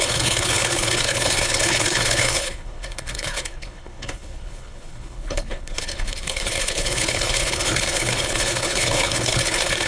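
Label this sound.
sewing machine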